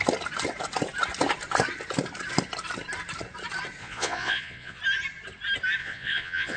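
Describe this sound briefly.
Pigs eating at a trough.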